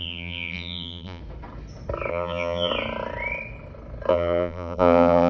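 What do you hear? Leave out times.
Lion roaring, played back through computer speakers.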